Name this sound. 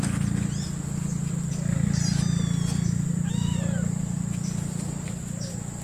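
kitten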